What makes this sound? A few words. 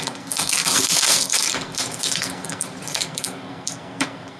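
foil wrapper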